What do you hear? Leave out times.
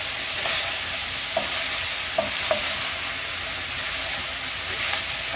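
Bitter melon and ground beef sizzling in a hot frying pan.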